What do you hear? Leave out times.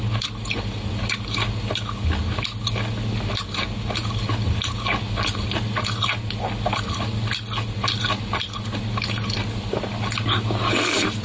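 Close-up wet eating sounds from a person's mouth: many quick lip smacks and chewing clicks on soft, chili-oil-soaked tripe-wrapped lamb brain.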